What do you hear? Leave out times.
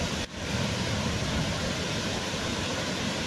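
Wide curtain waterfall: a steady, even rush of falling water.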